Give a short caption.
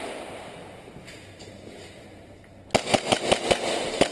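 Airsoft guns firing: scattered sharp pops.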